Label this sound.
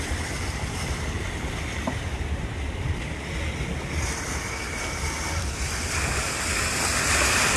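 vehicle road noise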